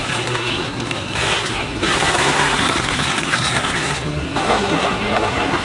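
Water splashing and pouring as live shiners are dropped from a dip net into a bucket, then the bucket of fish and water is poured into a plastic bag. Aerated holding tanks bubble under it.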